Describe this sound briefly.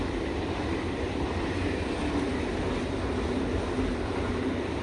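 Container freight wagons rolling past close by with clickety-clack.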